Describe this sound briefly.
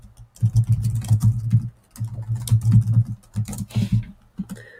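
Typing on a computer keyboard.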